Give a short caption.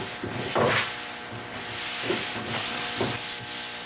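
Cloth rag scrubbing a maple harpsichord board with a wash of hot water, TSP and bleach, in stretches of quick back-and-forth rubbing strokes.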